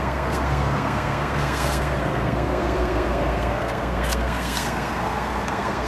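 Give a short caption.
Paper pages of a hand-made art journal being handled and turned, with a few brief rustles, over a steady low outdoor rumble.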